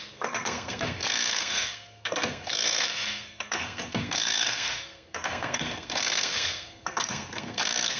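Hand ratchet clicking in repeated short strokes, about one a second, as wheel lug nuts are run down snug.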